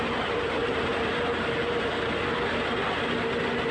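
A coach bus idling close by: a loud, steady drone with a constant hum.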